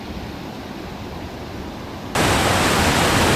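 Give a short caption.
Mountain creek flowing over rocks and downed logs.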